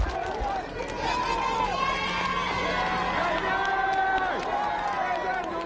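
A large crowd of adults and children cheering and calling out all at once, with scattered hand clapping.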